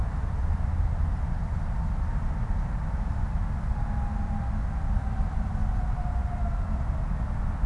Moorlinse, Berlin Buch - near the pond, ambience
17:19 Moorlinse, Berlin Buch